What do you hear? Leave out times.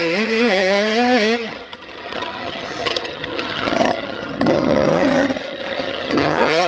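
Two-stroke dirt bike engine, first running close by with a few quick rises and falls in revs.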